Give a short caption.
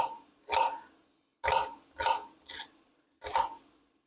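Kitchen knife dicing celery stalks on a wooden cutting board: about eight separate knocks of the blade on the board, unevenly spaced.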